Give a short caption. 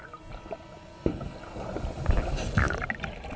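Water churning and bubbling around an underwater camera as a great white shark thrashes against a diving cage.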